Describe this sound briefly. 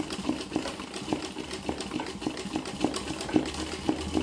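Sewing machine stitching free-motion embroidery, the needle running fast and steadily through a towel held in an embroidery hoop.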